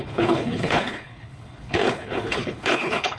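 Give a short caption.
Small objects being picked up and set down on a tabletop: an irregular run of light clicks and knocks in several clusters.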